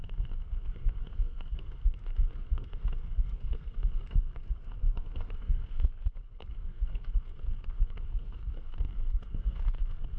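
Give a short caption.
Wind buffeting the microphone of a camera riding along on a moving mountain bike, a steady low rumble with constant small clicks and rattles from the bike over rough ground.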